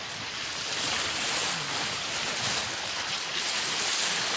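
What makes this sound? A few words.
bow wave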